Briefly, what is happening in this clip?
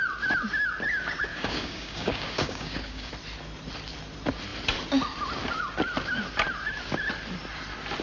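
Forest ambience.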